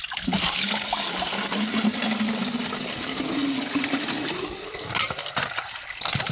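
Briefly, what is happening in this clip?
Water pouring into a metal basin of raw chicken feet as they are rubbed and washed by hand, with splashing and sloshing. A single sharp knock.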